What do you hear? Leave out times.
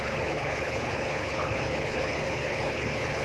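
Steady background hum and hiss of a running room appliance, with a constant faint tone; no other sound stands out.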